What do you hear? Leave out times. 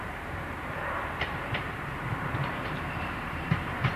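North Eastern Railway 1903 Autocar railcar running along the line, its engine's steady low hum and its wheels clicking over the rail joints growing steadily louder as it draws closer.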